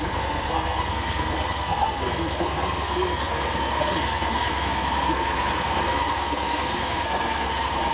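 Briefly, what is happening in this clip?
Victory Vision Tour's V-twin engine idling steadily.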